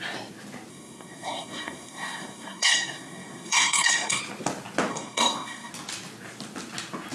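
Squeaker in a dog's toy raccoon squeaking as the dog bites it: one high squeak about three seconds in, then a quick run of three or four about a second later. A couple of soft knocks follow.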